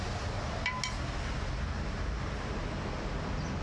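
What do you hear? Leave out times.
Steady low rumble of background noise.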